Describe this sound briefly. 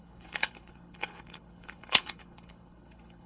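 A 2x2 mirror cube turned by hand, its layers clicking and clacking irregularly as they turn and snap into place.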